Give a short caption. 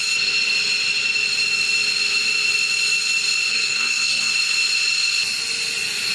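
Military fighter jet engines in a series of cut shots. First a jet's roar as it climbs away.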